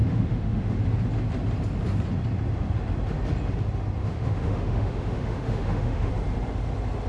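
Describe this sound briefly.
Freight train of double-stack intermodal well cars rolling past, the steady rumble of steel wheels on the rails.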